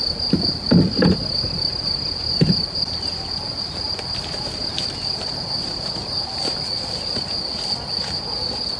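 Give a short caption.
A steady, high-pitched insect trill runs throughout. Over it come scattered knocks, thuds and shuffles.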